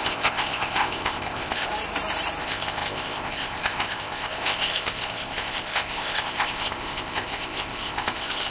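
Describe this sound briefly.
Tractor's diesel engine running steadily with a rapid clatter, powering a tractor-mounted borewell drilling rig as its rod bores into wet ground.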